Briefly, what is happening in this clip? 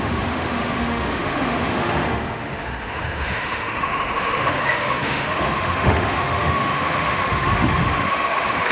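International Acco side-loader garbage truck running close by as it pulls up and works its automated lifting arm, with a steady whine through most of it. Several loud clunks and bursts of noise stand out over the engine.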